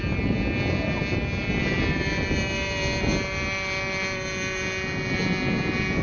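Motor and propeller of a radio-controlled model aircraft in flight overhead: a steady hum of several pitched tones that shifts slightly in pitch partway through, with wind rumbling on the microphone.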